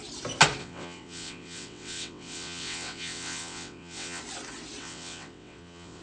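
Silicone spatula stirring and scraping a thick brown sugar and butter syrup around a nonstick skillet in quick repeated strokes, with a sharp knock about half a second in. The strokes stop about five and a half seconds in as the syrup heats toward a slow simmer.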